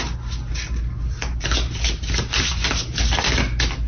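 A tarot deck being shuffled by hand: a run of faint, irregular card flicks and rustles over a low hum.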